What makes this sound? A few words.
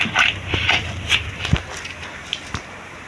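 power plug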